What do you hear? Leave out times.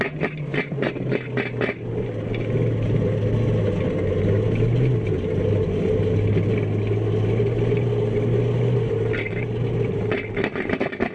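Small banger car's engine heard from inside the stripped cabin, running and revving up and down as the car drives around the track.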